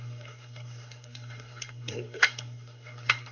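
Fingernails clicking and scratching on a cardboard advent calendar as a door is picked open: about four sharp clicks and faint scratching over a steady low hum.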